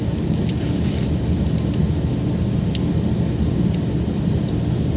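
Steady low background rumble with a few faint, light clicks.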